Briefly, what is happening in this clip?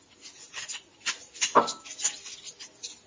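Food-prep handling sounds: lemon quarters moved on a wooden board and a lemon squeezed over a bowl with a fork stabbed and twisted into its flesh, giving scattered clicks and rubs.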